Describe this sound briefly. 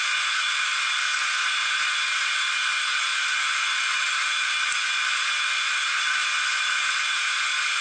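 Benchtop drill press running steadily, its bit spinning free above the wood, a constant whine and hiss.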